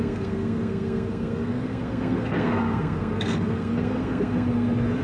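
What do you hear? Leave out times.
The engine of the machine carrying the grapple saw runs steadily, its pitch wavering slightly.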